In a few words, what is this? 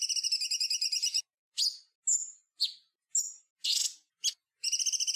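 songbird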